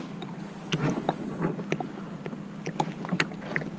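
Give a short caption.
Plastic hull of a Pelican kayak knocking and bumping as the paddler shifts and handles the paddle at the bank: scattered small knocks.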